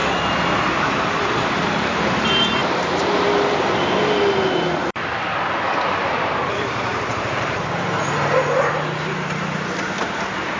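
Steady roadside traffic noise from vehicles on the road beside the food cart, with a brief break about halfway through.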